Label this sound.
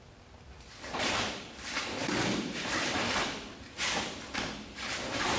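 karate moves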